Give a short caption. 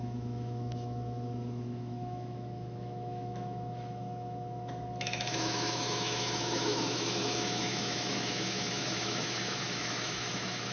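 Water running from a two-handle chrome faucet into a porcelain sink bowl and drain.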